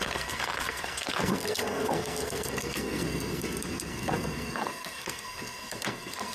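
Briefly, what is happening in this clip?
Camp-cooking handling sounds: a steady run of clicks, knocks and scrapes from a plastic cup, container and aluminium pots on a gas camp stove on a metal tailgate.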